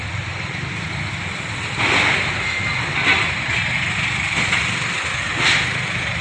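Cars and SUVs passing close by at low speed in a slow line of traffic: engines running and tyres on the road. A louder pass begins about two seconds in, and two short sharp knocks come later.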